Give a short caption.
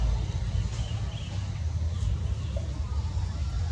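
Outdoor forest ambience: a low, uneven rumble that swells and fades, with many short, high chirping calls repeating throughout.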